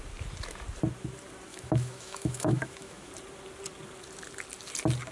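Raw whole chicken knocked and pressed against a wooden cutting board: a few dull thuds, the loudest about two seconds in. A buzzing insect hums steadily underneath from about half a second in.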